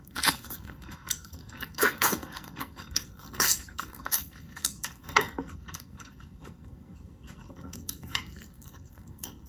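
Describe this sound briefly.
Close-up chewing and mouth sounds of a person eating chicken adobo.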